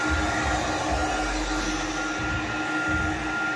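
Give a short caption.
Carpet-cleaning extraction machine's vacuum motor running steadily, with a constant high whine and an uneven low rumble underneath.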